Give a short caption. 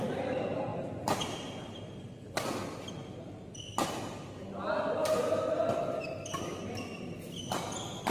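Badminton rackets striking a shuttlecock in a fast doubles rally: sharp cracks at irregular intervals, echoing in a large hall, with shouting voices at times.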